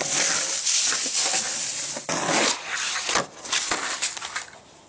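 Skateboard wheels rolling on rough asphalt, with a gritty hiss and small clicks, then two sharp clacks of the board striking the pavement about half a second apart, a little past halfway. The rolling dies away near the end.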